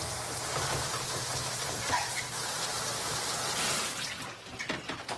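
Shower running: a steady hiss of water spray, dropping away about four and a half seconds in.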